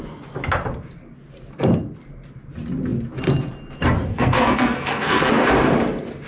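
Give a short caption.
Sheet metal being handled and clamped in a hand-operated sheet metal brake: scattered clacks and knocks of metal.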